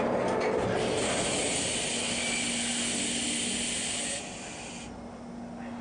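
Compressed air hissing from the air brakes of a standing tank-car freight train, for about three seconds before cutting off sharply, over a steady hum.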